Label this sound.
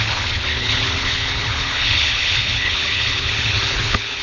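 motorcycle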